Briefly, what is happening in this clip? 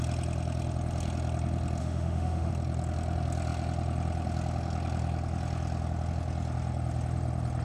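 Cessna 172S Skyhawk's four-cylinder Lycoming engine and propeller running steadily at taxi power as the plane rolls past.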